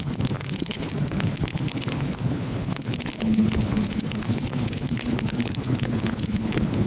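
Crackling wood fire: a dense stream of small pops and snaps over a steady low rumble.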